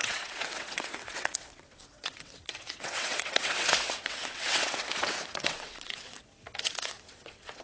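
Plastic packets crinkling and a nylon zippered pouch rustling as hands rummage through a small first aid kit, in irregular bursts with a few sharp clicks.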